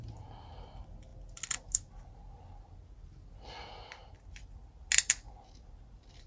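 A few short, sharp clicks of small metal parts being handled, a pair about one and a half seconds in and another about five seconds in, as M4 nuts are fitted into a 3D printer's carriage plate.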